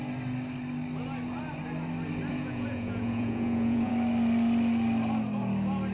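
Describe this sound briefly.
Off-road 4x4 engine revving hard under load, its pitch holding, dropping and climbing again as the throttle is worked.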